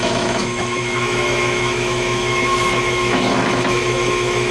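Steady electrical hum from the Admiral 16R11 tube television, with a light click at the very start as the video signal is switched.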